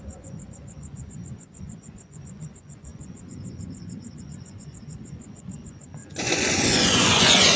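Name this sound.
sparkler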